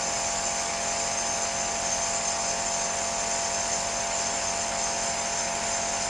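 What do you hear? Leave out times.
Small portable air compressor running steadily with a high whine, under the hiss of air and paint from a spray gun as a bus body is spray-painted.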